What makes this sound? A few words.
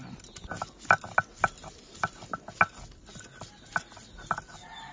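chicken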